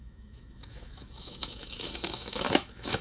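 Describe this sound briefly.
Cardboard toy box being opened by hand.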